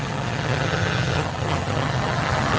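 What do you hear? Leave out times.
Compressed-natural-gas rear-loader garbage truck driving up and pulling alongside, its engine growing louder as it approaches, with a rising whine over a deep steady drone.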